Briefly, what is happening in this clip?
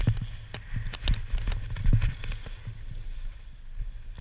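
Skis hissing and scraping on the snow of a fast downhill run, with frequent short knocks and clatters. Wind rumbles low and steadily on the microphone of the camera worn by the skier.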